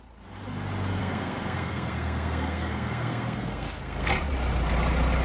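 TAM diesel truck engine running steadily. About three and a half seconds in come a couple of short sharp noises, and the engine grows louder after them.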